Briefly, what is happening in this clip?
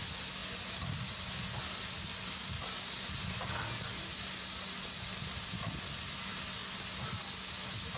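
P36 steam locomotive standing with steam hissing steadily from it, an even high hiss with a steady low hum underneath.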